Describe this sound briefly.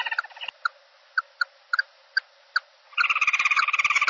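Recorded call of the bird that trappers call 'ốc cao', played as a trapping lure.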